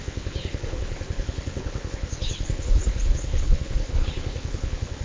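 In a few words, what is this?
motor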